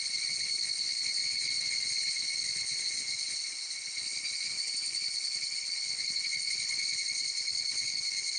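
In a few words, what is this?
insects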